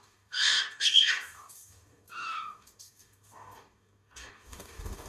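White-bellied caique squawking in short harsh calls: two loud ones about half a second apart near the start, then softer single calls, with a brief rustle about four and a half seconds in.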